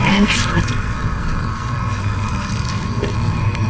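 A short vocal fragment at the start, then a low steady electrical-sounding hum with a thin steady high tone over it.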